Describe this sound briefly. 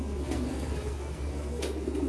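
Many racing pigeons cooing continuously inside a loft, their calls overlapping without pause over a steady low hum. A few brief sharp rustles or knocks stand out.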